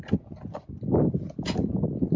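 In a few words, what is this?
dog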